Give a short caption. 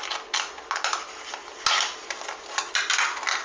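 Thin aluminium soda-can halves crinkling and clicking as they are pressed and twisted one inside the other, their notched rims catching.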